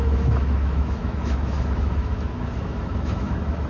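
Low, steady engine-like rumble, as from a motor vehicle nearby, easing after about a second. A light knock comes about half a second in, and there are faint scrapes and rustles as a metal snake hook probes a sack and wrappers under a shop counter.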